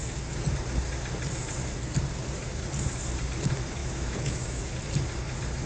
Sound effects > Vehicles
VEHMech-Samsung Galaxy Smartphone, CU Windshield Wipers, Exterior Nicholas Judy TDC
Windshield wipers. Exterior perspective.
Phone-recording, exterior, windshield-wipers